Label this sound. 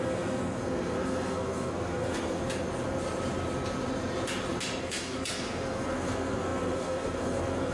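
hand tools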